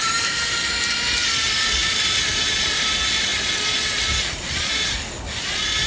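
Radio-controlled toy excavator's electric track motors whining steadily as it reverses, cutting out twice briefly near the end and falling in pitch as they stop.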